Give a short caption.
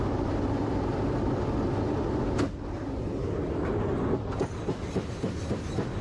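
Steady loud drone of the AC-130J gunship's turboprop engines heard inside the cabin.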